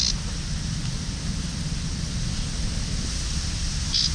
Werkendam, Nederland - Jantjesplaat (De Biesbosch)
Recorded on a windy path among the reeds in National Park De Biesbosch. Check Aporee for the exact location.
Binaural recording.